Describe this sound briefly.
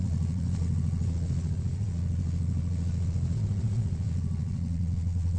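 Carbureted car engine running, its throttle worked by hand at the four-barrel carburetor.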